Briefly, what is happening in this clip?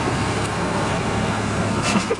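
Dodge Ram pickup running, a steady low hum under an even rush of cabin noise heard from inside the cab.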